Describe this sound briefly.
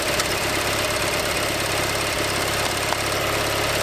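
Kohler KT17 air-cooled opposed-twin engine running steadily on a newly fitted carburetor, with a little tappet noise that the owner suspects may mean it is low on oil.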